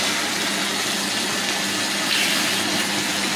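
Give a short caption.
Steady rushing of running water over a low hum, broken by a few scattered sharp clicks and clatters.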